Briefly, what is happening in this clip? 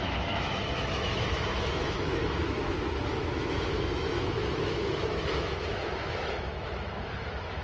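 An Airbus A380's jet engines on landing approach: a rushing roar with a high whine on top.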